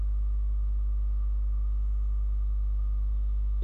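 Loud, steady low electrical mains hum in the recording, with a fainter, higher steady whine above it.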